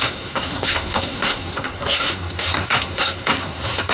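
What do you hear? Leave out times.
Metal spoon stirring scrambled eggs in a metal kadai, scraping and clinking against the pan's bottom and sides.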